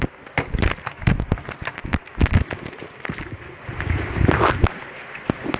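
Handling noise from over-ear headphones held close against the microphone: a string of irregular clicks and knocks, with a stretch of low rubbing about three and a half seconds in.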